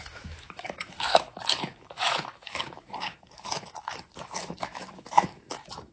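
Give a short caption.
A Black Russian Terrier crunching and chewing a raw cucumber in quick, irregular bites.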